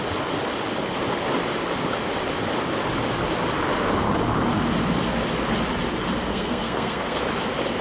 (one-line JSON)
{"title": "Minquan Rd., Guanshan Township - Cicadas and streams", "date": "2014-09-07 11:41:00", "description": "Cicadas sound, Traffic Sound, Very hot weather\nZoom H2n MS+ XY", "latitude": "23.05", "longitude": "121.15", "altitude": "259", "timezone": "Asia/Taipei"}